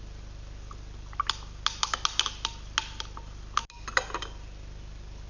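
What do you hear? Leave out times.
Light, sharp clicks and clinks of kitchen utensils and dishes being handled: a few single taps.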